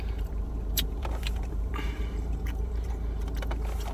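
Steady low hum in a car's cabin, with a few soft clicks and smacks of someone chewing food.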